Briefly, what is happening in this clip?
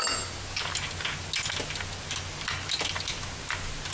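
Steel timing chain of a Ford 4.6-litre two-valve V8 clicking and clinking in scattered light clicks as it is fed by hand over the cam sprocket and around the crank sprocket.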